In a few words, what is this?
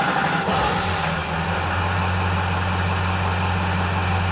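diesel engine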